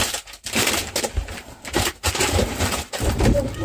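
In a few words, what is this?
grocery bags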